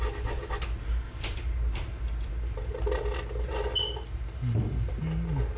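Fine-tip drawing pens scratching and tapping on paper during sketching strokes, over a steady low hum. A low voice sounds briefly near the end.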